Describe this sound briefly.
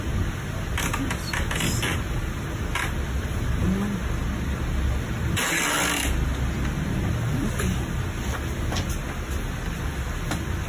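Sheets of paper being handled and slid into a printer's plastic input tray.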